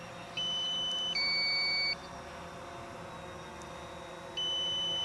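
DJI Phantom 4 controller warning beeps: a higher note then a lower one, each under a second, sounding twice about four seconds apart. This is the low-battery alert. A faint steady hum lies underneath.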